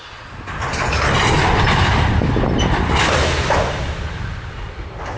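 Loaded freight hopper cars of a gravel train rolling slowly on the rails: a rumbling, grinding steel-wheel noise with a few metallic clanks that swells about a second in and fades after about four seconds.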